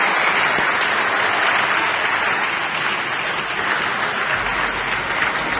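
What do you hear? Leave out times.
Arena crowd applauding, the clapping slowly dying away.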